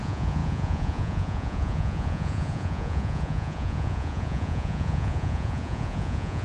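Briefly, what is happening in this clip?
Steady distant city traffic rumble.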